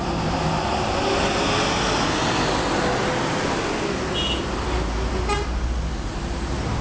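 Coach buses driving past with diesel engine and tyre noise; a deep engine rumble swells about four seconds in as one passes close.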